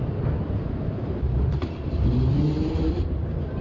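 Vehicle engine running over a steady low rumble, its pitch rising for about a second just past the midpoint as it speeds up.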